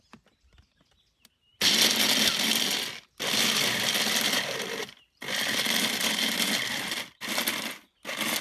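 Electric hand blender with a mini chopper bowl grinding crisp-dried jujube fruit. After a few light handling clicks, it runs in five bursts of one to two seconds with short breaks, starting about one and a half seconds in.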